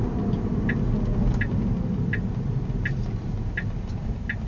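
Tesla's turn-signal indicator ticking steadily for a right turn, about three ticks every two seconds, starting about a second in. Underneath is the low tyre and road rumble heard inside the cabin as the car slows.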